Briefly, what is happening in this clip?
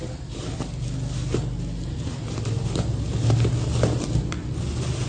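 Scissors snipping through black bubble-wrap packaging while the plastic crinkles and rustles as it is pulled apart, with many small clicks and snaps.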